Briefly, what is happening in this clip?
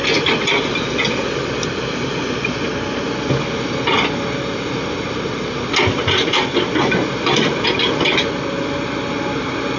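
Kobelco SK200-8 excavator's diesel engine running steadily under hydraulic load while the bucket digs into dirt.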